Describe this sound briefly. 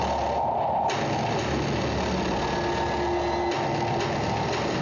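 Indoor percussion ensemble playing a loud, steady, engine-like rumble.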